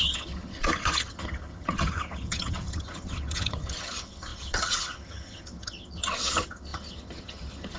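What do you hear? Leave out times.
A person eating rice and toad curry with a spoon, chewing close to the microphone, with scattered sharp clicks of the spoon against a steel plate.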